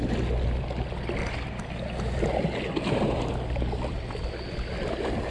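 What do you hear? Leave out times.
Steady low engine drone, as from ships passing in the strait, under a continuous wash of sea water at the shoreline.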